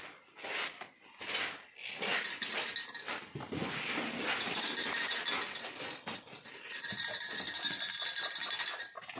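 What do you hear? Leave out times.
Small bell on a wooden rodent chew toy jingling in rapid shakes, with clicks of the wood being gnawed and knocked against wire cage bars.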